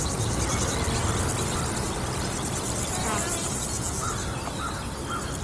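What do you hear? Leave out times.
A chorus of insects chirring in waves, with scattered bird chirps.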